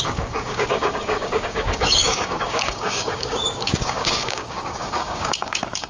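Dogs panting hard while playing, with several short high chirping calls and a quick run of sharp clicks near the end.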